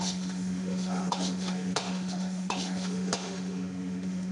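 Fried rice being stir-fried in a steel wok with a long-handled metal spatula: scraping and tossing over a constant sizzle, with about five sharp clanks of the spatula against the wok. A steady low hum runs underneath.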